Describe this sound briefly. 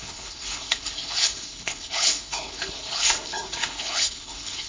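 Kitchen utensils working food.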